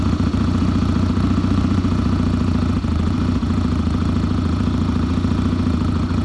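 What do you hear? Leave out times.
A classic motorcycle engine idling steadily.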